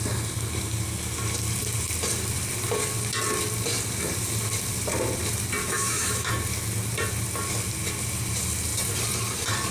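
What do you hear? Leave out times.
Onions, garlic and wadi (sun-dried lentil dumplings) sizzling in hot oil in a steel pot, with a steel ladle stirring and scraping against the pot. Sharp metal scrapes and clinks come at intervals.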